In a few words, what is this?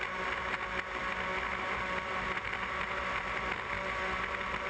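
powerboat engine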